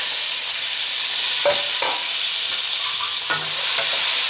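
Sliced onions sizzling steadily in hot oil in an aluminium pot, stirred with a wooden spoon that knocks against the pot a few times. The sizzle cuts off suddenly near the end.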